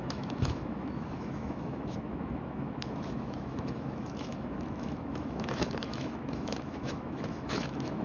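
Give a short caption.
Blind-bag packaging being handled: crinkling, rustling and scattered small clicks over a steady low background noise.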